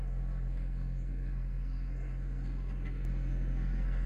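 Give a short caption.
An engine idling steadily, a constant low hum, with a few sharp clicks and knocks from gear being handled.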